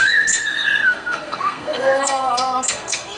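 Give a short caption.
Squirrel monkeys calling: high peeps and chirping twitters.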